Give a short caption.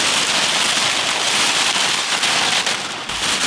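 Many sealed plastic chip packets pouring out of cardboard boxes onto a heap, a dense crinkling and rustling that comes in several loud surges.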